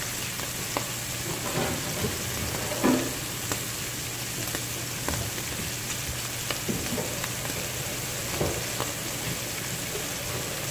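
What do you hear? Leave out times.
Shrimp sizzling steadily in hot oil in a stainless steel pan.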